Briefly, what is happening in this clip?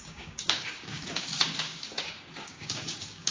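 Small dog playing with a ball on a hard floor.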